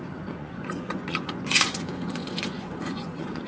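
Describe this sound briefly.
Someone biting into and chewing crispy thin-crust pizza.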